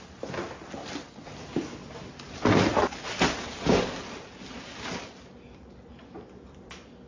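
Shopping bags and a plastic-wrapped pack of paper towels being handled and set down on a counter: a run of knocks and rustles, loudest around three and four seconds in, then quieter.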